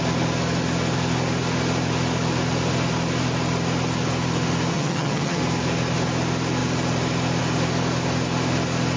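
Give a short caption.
Four-cylinder light-aircraft piston engine and propeller running steadily at cruise power, about 2540 rpm, heard inside the cabin, with the mixture leaned to run lean of peak.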